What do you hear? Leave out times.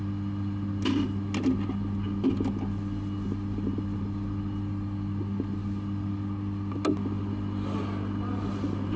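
Steady low electrical hum with a few sharp clicks and taps of tools and small parts on the workbench.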